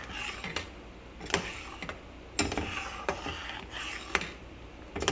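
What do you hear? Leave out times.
Slotted metal spoon clicking and scraping against a stainless steel saucepan as milk and sugar are stirred and beaten while being reduced to condensed milk.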